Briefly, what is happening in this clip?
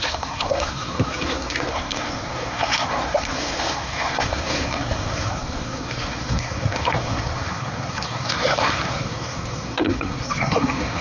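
Hands sloshing and splashing in shallow muddy water while groping through the mud for fish.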